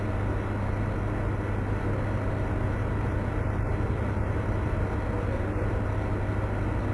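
A steady low hum with a constant rushing noise over it.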